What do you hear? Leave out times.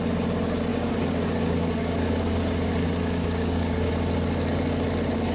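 Komatsu D60-E crawler bulldozer's diesel engine running steadily as the machine pushes dirt with its blade.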